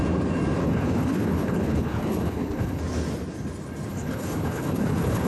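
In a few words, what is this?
freight train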